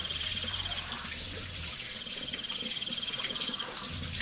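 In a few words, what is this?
insect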